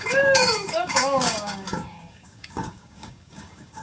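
Stainless-steel dog bowls clinking and ringing as a dog noses and pushes a small bowl against a larger one, busiest in the first two seconds, then a few lighter knocks.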